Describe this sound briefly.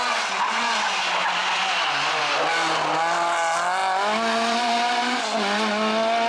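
Rally cars driven hard one after another, their engines revving and rising and falling in pitch through gear changes and on and off the throttle, quieter for a moment between cars.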